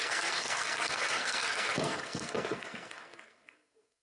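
An audience applauding, fading out to silence about three and a half seconds in. A sharp knock about two seconds in is the loudest sound, followed by a few softer knocks.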